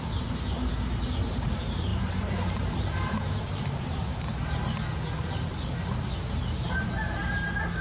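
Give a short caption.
A flock of house sparrows chirping busily and continuously. A few longer, louder bird calls stand out.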